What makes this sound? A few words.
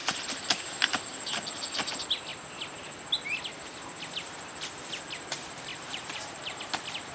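digging stick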